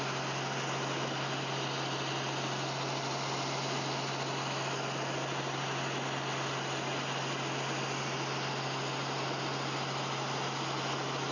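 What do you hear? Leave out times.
Helicopter in flight heard from inside the cabin: a steady engine and rotor drone, a constant low hum under an even hiss, unchanging throughout.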